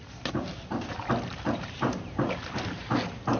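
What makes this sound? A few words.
mortar hoe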